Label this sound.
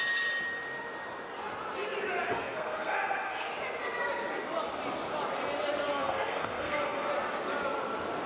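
bell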